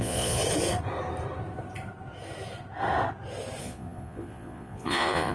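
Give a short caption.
A woman's loud, breathy exhales blown out through pursed lips.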